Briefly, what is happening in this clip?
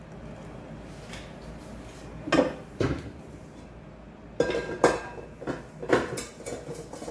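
Clinks and knocks of kitchenware against a stainless steel mixing bowl, in three clusters.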